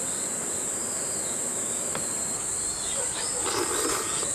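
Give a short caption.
A steady, high-pitched chorus of insects chirring.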